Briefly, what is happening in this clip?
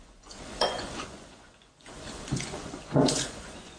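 Eating noodles from a ceramic bowl with metal chopsticks.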